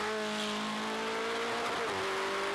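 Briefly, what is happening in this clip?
Ferrari 488 GTB's twin-turbo V8 through a Capristo sports exhaust, loud under hard acceleration past the listener.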